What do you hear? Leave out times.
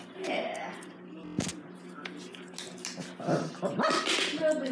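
Small dogs barking and yelping.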